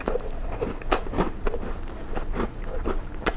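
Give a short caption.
Close-miked biting and chewing of a glazed doughnut topped with a crunchy chocolate biscuit, with many sharp crunches and wet mouth clicks.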